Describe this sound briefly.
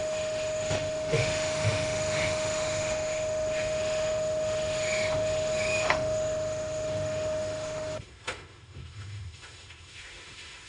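Vacuum cleaner running steadily with a constant whine over a low hum.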